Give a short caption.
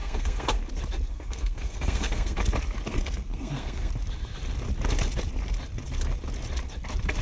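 Downhill mountain bike descending a rough, rocky dirt trail: a steady low rumble of wind on the microphone, with frequent sharp clatters and knocks from the tyres, chain and frame as the bike rattles over rocks and roots.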